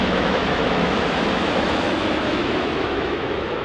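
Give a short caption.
Boeing 787-9 Dreamliner on approach.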